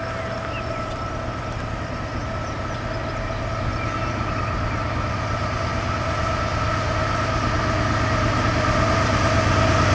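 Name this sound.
freight train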